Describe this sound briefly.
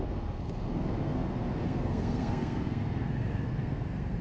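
Yamaha 125 cc scooter on the move, its engine running as it picks up speed, mixed with road and wind noise.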